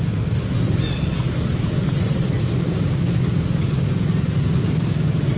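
Steady low outdoor rumble, even in level throughout, with a few faint, short high chirps near the start, about a second in, and near the end.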